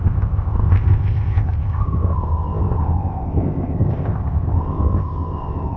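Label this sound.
siren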